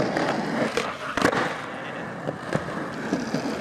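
Skateboard wheels rolling on smooth concrete, with a few sharp clacks of the board striking the ground, the loudest about one and a half seconds in.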